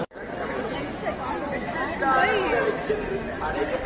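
Several people talking at once in the background, with no clear words. A higher voice stands out about halfway through. The sound cuts out completely for a moment just after the start, where two recordings are joined.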